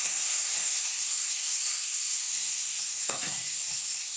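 Green peas sizzling steadily as they fry in hot oil in a pan.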